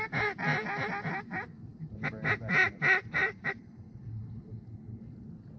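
Duck quacking in two rapid runs of short, evenly spaced quacks, the second run coming after a brief pause, about two seconds in.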